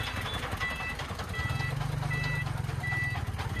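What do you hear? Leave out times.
Công nông three-wheeled truck's 40-horsepower diesel engine chugging under load, revving up in several surges as the sand-laden truck manoeuvres. A reversing beeper sounds short, evenly spaced high beeps through most of it.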